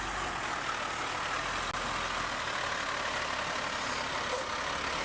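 Military tactical truck's engine running as the truck rolls slowly forward. A steady drone with a low hum and a faint high whine.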